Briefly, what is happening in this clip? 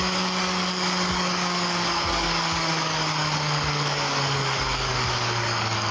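Angle grinder motor running with no load while its speed is varied by an AC speed regulator.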